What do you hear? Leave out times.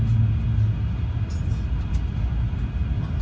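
Steady low drone inside an Airbus A350-900 cabin while the aircraft stands still: the air-conditioning and ventilation hum, with a few low steady tones and a few faint clicks.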